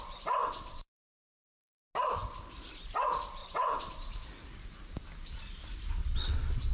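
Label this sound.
dog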